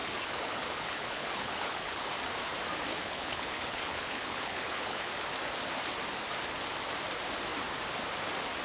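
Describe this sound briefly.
Steady rush of water flowing among the rocks of a pool.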